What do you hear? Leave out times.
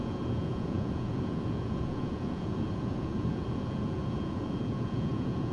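Steady cabin noise of a Cessna Citation Sovereign climbing: the rear-mounted turbofan engines running at climb power, a dense even rush with a few faint steady whine tones over it.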